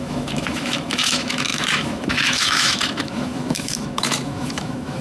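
Handling of a plastic pill organizer and its pills: a few sharp plastic clicks, the loudest a little under two seconds in, and a short rustle between about two and three seconds in.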